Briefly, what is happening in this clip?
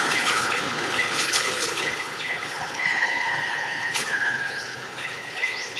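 Outdoor ambience with birds chirping: several high, thin calls, some short rising chirps, and a few sharp clicks.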